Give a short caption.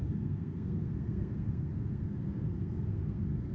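Boeing 787-9 cabin noise heard from a window seat during the climb just after take-off: a steady low rumble of the GEnx-1B engines and rushing air, even throughout.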